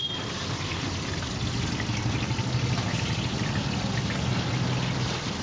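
Hot oil sizzling steadily in a large shallow frying pan as pieces of masala-coated pomfret fish fry, with a low steady hum underneath.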